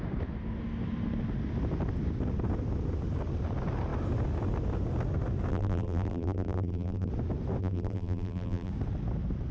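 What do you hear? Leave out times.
Subaru WRX's turbocharged flat-four engine and tyres under hard driving, mixed with heavy wind buffeting on the microphone.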